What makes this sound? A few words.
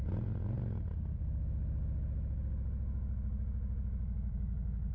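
motorcycle engine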